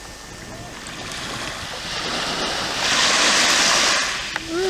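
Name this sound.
waves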